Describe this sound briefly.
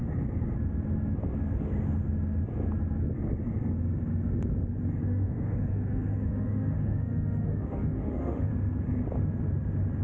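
Dual-sport motorcycle engine running at a steady cruise on a gravel road.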